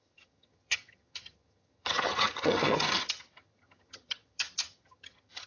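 Glass Mugler Alien perfume bottles being handled and set down on a wooden tabletop: scattered sharp clicks and taps of glass on wood and bottle against bottle, with a louder scraping rustle lasting about a second around one and a half seconds in.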